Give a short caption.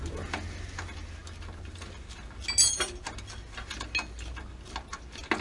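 Hand-tool work on a gas water heater's control valve fittings: scattered small clicks and taps of a wrench on metal.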